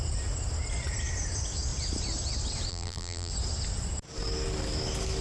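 Crickets trilling steadily in a high, unbroken band, with short falling chirps over it and a strong low rumble underneath. The sound cuts off sharply about four seconds in and starts again at once, the crickets continuing.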